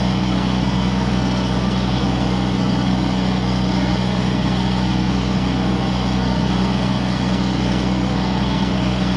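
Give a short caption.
Kubota M6060 tractor's diesel engine running steadily at working speed, heard close from on board the tractor.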